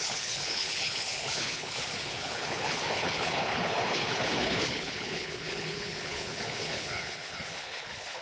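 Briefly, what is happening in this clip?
Container freight train wagons rolling past on a curve: wheels clacking over rail joints with high wheel squeal.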